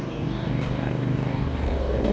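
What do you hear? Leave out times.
Garden tractor's twin-cylinder engine running steadily under way.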